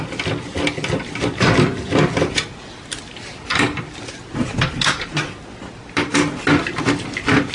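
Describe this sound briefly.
Phillips screwdriver backing out the motherboard screws in a steel computer case: runs of small metallic clicks, scrapes and taps, with short pauses between the screws.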